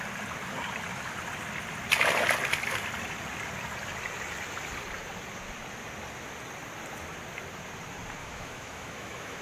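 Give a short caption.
Steady rush of river water flowing over rocks.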